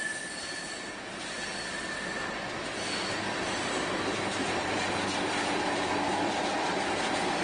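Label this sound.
freight train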